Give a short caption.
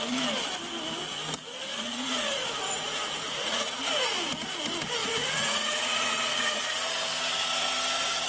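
Robot 2001 toy robot's electric gear motors running with a steady grinding whine.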